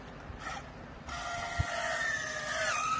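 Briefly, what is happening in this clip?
Battery-powered handheld strapping tool on a plastic bale strap.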